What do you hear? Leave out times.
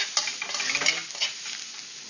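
Chopped garlic, bell pepper and chili stir-frying in hot oil in a metal wok. The oil sizzles loudly while tongs scrape and tap against the pan.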